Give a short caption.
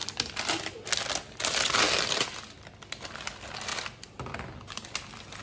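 Plastic packaging bag crinkling and rustling as it is opened and rummaged through, with a few light knocks as film-covered bowls are set down on a steel table.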